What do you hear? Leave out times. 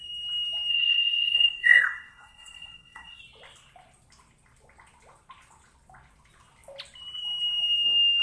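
Common iora (sirtu) singing.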